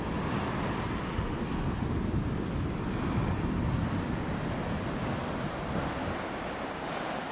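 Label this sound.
ocean waves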